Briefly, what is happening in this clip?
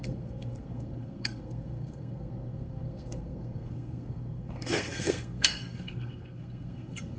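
A metal spoon clinking and scraping lightly in a ceramic soup bowl.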